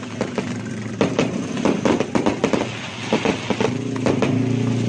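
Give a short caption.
A fireworks display: an irregular series of sharp bangs and pops from aerial shells and cakes, often several in quick succession.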